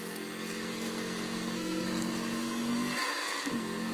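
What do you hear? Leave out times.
1979 Hoover U4082 Contract upright vacuum cleaner, the commercial version of the Hoover Senior, running on carpet: a steady motor hum with rushing air. Its pitch swells and dips briefly a couple of times as it is pushed along.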